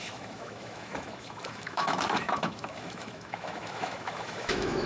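A quick cluster of knocks and clatters about two seconds in, from electric scooters being shifted and stacked in an inflatable boat, over faint lapping water.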